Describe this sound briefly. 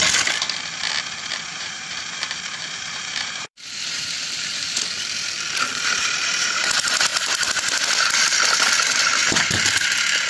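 Small geared motors of battery-powered toy trains whirring steadily as they run on plastic track, with scattered plastic clicks and clatters.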